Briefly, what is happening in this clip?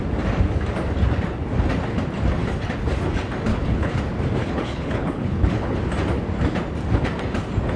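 New York City Subway train running along an elevated station platform: a steady, loud rumble of wheels and motors, with a constant patter of clicks from the wheels over the rail joints.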